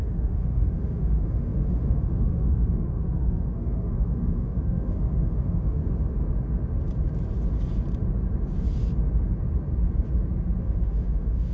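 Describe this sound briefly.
Steady low rumble of a car driving on the road, heard from inside the cabin: engine and tyre noise.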